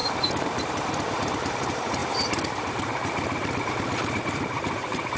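A vehicle engine running steadily at road speed, with wind rushing over the microphone.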